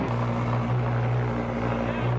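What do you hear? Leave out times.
Lamborghini engine just after start-up.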